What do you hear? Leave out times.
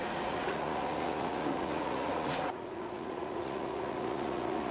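VC999 85.47i hot-water shrink tank running.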